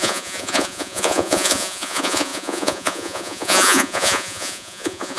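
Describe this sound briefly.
Electric household sewing machine running fast, with rapid even stitching through denim along a zipper.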